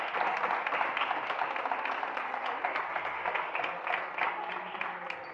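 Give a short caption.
Audience applauding, many hands clapping together.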